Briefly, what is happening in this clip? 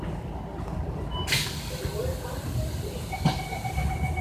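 Interior of an MAN Lion's City DD (A95) double-deck bus: a steady low engine and road rumble with light rattles and squeaks from the body.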